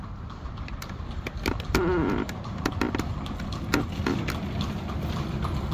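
Horse's hooves clopping on the paved road as an Amish horse and buggy goes by, in irregular sharp clops.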